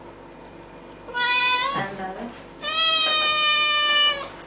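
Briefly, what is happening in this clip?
Cats meowing. A black-and-white kitten gives about five loud, drawn-out meows. After a cut, a brown-and-white cat close to the microphone keeps up a quick run of shorter, quieter meows, each rising and falling in pitch.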